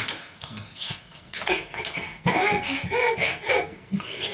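A toddler laughing and squealing without words, with a few claps of her small hands near the start.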